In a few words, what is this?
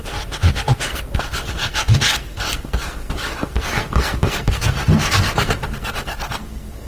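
hand rubbing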